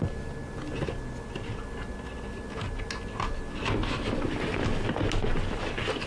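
Handling of a pleated window blind: scattered light clicks and rustles as a plastic end cap is fitted onto the end of its rail, with a sharper knock about 3.5 seconds in and another about 4.5 seconds in.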